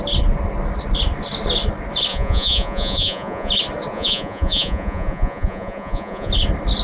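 Small birds chirping over and over, short high chirps a few each second, over an uneven low rumbling noise.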